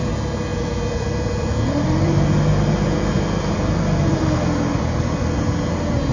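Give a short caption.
Forklift engine running and revving up to drive the hydraulics of a rotating paper-roll clamp.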